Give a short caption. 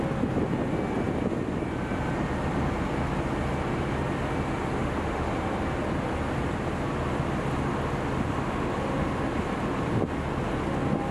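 Steady, loud machinery drone aboard a Great Lakes self-unloading freighter as its conveyor boom swings back into place, with brief high tones coming and going over it.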